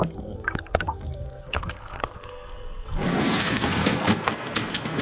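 Underwater sound picked up by a diving camera: scattered sharp clicks and pops over steady low tones. About three seconds in it switches abruptly to loud splashing water at the surface as a diver swims.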